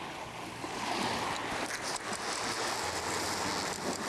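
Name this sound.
sea waves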